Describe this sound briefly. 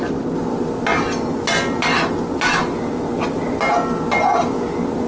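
Metal spatula clinking and scraping against a nonstick skillet as ramen noodles are pushed and pressed into shape: about ten irregular, sharp taps with a short metallic ring, over a steady low hum.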